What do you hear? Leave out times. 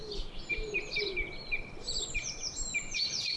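Several birds singing and calling together, a dense run of chirps, short trills and quick repeated notes.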